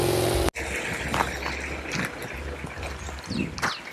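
A motor vehicle engine running with a rising pitch, cut off abruptly less than a second in. A quieter low rumble follows.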